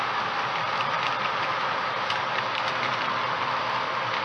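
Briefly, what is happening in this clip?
HO-scale model freight cars rolling along the track, a steady running hum with light, irregular clicks of wheels over rail joints.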